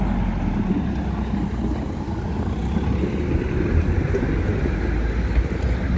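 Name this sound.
car engine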